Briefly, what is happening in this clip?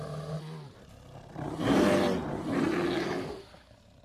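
Bear roaring: three long, rough roars in a row.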